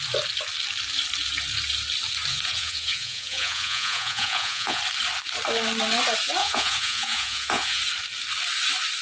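Soaked soya chunks (meal maker) sizzling in a little oil in a steel kadai while being stirred, with a steady hiss and a few sharp clicks of the spoon against the pan. The sound cuts off abruptly near the end.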